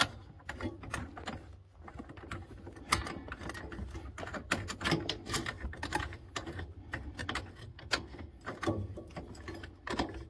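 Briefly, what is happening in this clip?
Irregular clicks and light knocks from hands handling a brass three-port motorised valve, its wiring and the compression fittings on copper heating pipe as it is fitted and tightened.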